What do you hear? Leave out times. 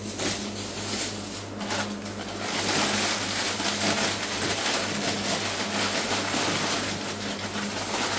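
Plastic snack wrappers and a plastic carrier bag rustling and crinkling as they are handled and packed, with scattered sharp clicks. A low steady hum runs underneath.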